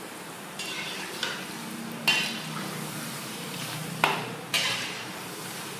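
Pakoda fritters sizzling in deep-frying oil, with a perforated steel skimmer scraping and clinking against the kadai as it scoops them out. About six sharp metal knocks; the loudest come about two and four seconds in.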